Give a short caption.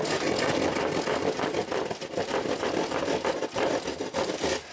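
Milwaukee hand drywall saw sawing through drywall in rapid back-and-forth strokes. Two bouts.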